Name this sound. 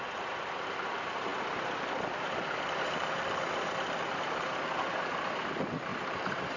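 tractor engine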